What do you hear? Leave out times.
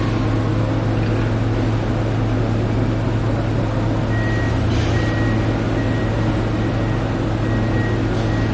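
Construction-site ambience: a steady low drone of heavy machinery engines.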